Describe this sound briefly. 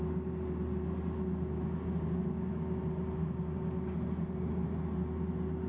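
Tata Hitachi crawler excavator's diesel engine running steadily under working load as the boom and bucket dig, a deep hum with a constant whine over it.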